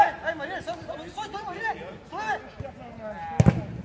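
Men's voices shouting and calling across a football pitch, then about three and a half seconds in a single sharp, heavy thump, the loudest sound here.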